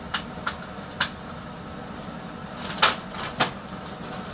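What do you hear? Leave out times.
Scrap computer motherboards clattering as they are pulled from a pile and dropped into a woven plastic sack: irregular knocks and rattles, a dozen or so, over a steady low hum.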